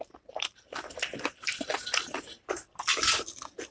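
A person chewing food, with wet smacking and clicking mouth sounds in irregular bursts, busiest around the middle and again a little after three seconds.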